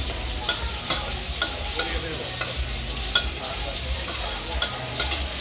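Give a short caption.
Metal spatula scraping and clinking against a steel wok as chicken pieces are stir-fried in hot oil, with steady sizzling over a low rumble.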